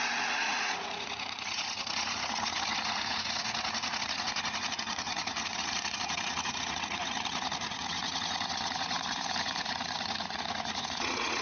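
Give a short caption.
Supercharged nitro Funny Car engines running loud and rough on the starting line, changing abruptly several times.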